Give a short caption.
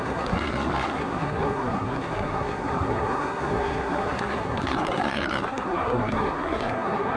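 Steady wind rush and road noise on a bicycle-mounted camera's microphone while riding along a city street.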